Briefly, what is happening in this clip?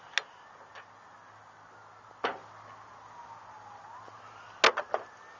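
Irregular sharp metallic clicks and taps of a folding key set fitted into a bolt on a pickup's steel tailgate and being turned by hand. A faint tone slowly glides up and down in the background.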